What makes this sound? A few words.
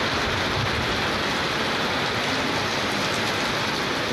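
rain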